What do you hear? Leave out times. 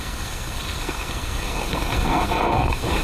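Handling noise from a spinning rod and reel.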